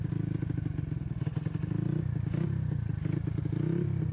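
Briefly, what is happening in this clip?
Yamaha Jupiter Z motorcycle engine running hard on a trail, its pitch wavering.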